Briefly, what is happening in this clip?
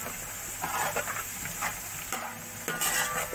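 Hot cooking oil sizzling around browned onions in a metal pot.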